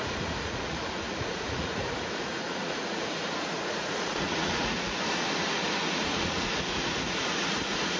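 Ocean surf breaking and washing in a steady rush, with wind gusting on the microphone. It grows a little louder about halfway through.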